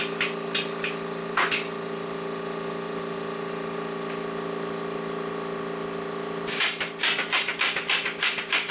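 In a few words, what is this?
canvas stretcher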